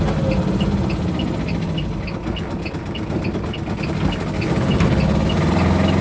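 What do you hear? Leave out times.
Small 400cc Kubota two-cylinder diesel of an Aixam Mega Multitruck running, heard from inside the cab right next to the engine.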